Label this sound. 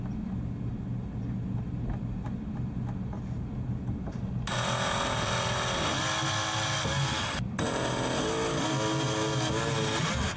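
power drill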